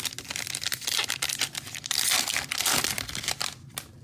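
A Panini Mosaic football card pack's wrapper being torn open and crumpled by hand: a dense crinkling and tearing that is loudest about two to three seconds in and stops shortly before the end.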